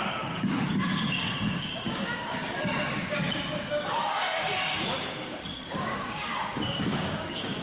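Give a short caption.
Floorball match sounds in a large sports hall: players' voices calling out, echoing, over repeated sharp clacks of sticks on the plastic ball.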